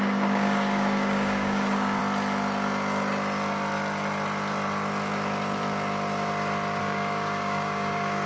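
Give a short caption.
A Nescafé Dolce Gusto Genio S pod machine's pump runs with a steady hum as it forces hot water through a milk capsule, and milk streams into a glass mug.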